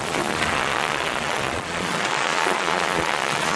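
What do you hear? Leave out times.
Heavy downpour on a vehicle's roof and windshield, heard from inside the cab as a steady, dense hiss.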